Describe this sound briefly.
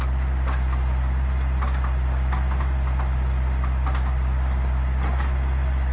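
Bobcat S175 skid-steer loader's diesel engine running steadily under hydraulic load as its backhoe attachment digs in soil. Scattered knocks and scrapes of the bucket in dirt and stones.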